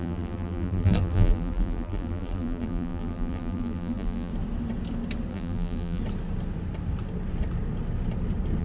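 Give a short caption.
Steady road and engine noise inside a moving car's cabin, a continuous low rumble.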